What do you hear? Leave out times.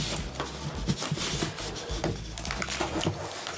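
Half-inch plywood floor sheets being shifted and pressed into place, wood knocking and scraping against wood in irregular taps and rubs.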